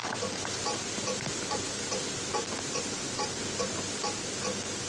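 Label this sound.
clock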